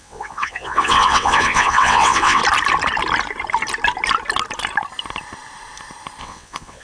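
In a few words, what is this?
scuba bubbles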